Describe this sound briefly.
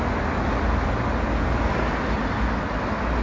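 Steady noise of heavy city road traffic, cars and buses rushing past on a multi-lane road.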